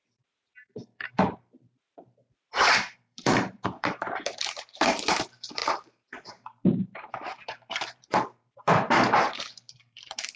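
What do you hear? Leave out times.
A trading card box and its foil pack being torn open and handled.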